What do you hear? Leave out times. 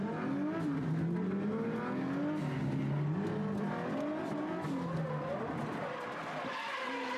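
Drift car's engine heard from inside the cabin, revving hard with rapid rises and falls.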